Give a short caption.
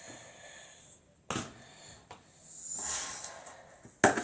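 A wooden craft stick scraping glue from a thin plastic cup into a plastic bowl.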